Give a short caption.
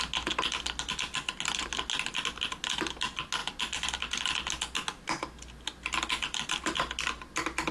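Typing on a mechanical keyboard with stock, unlubed Everglide Sakura Pink 45 g linear switches, in an Octagon V3 with an aluminium plate and GMK keycaps. It is a quick, continuous run of keystrokes, broken by a few brief pauses.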